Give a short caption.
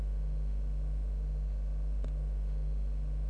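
Steady electrical mains hum, a low drone with a buzzy edge, with a few faint clicks.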